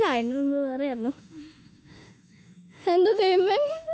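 A child's voice: one long held vocal sound lasting about a second, a short quieter gap, then the child vocalising again near the end.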